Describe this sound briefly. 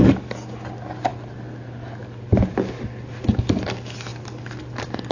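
Clear plastic packaging crinkling and rustling while a resin ball-jointed doll body is handled, with a few sharp knocks and clacks.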